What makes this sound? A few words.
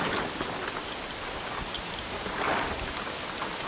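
water splash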